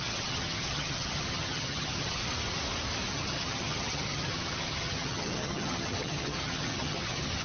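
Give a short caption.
Steady rain.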